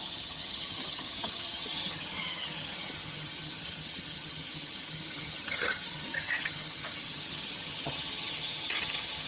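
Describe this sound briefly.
Water running steadily from a kitchen tap into a sink, a continuous hiss, with a few short sharp clicks and clinks.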